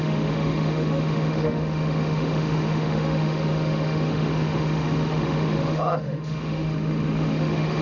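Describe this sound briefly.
Circular sawmill running with no log in the cut: a steady, loud machine hum from the head saw and its drive at running speed.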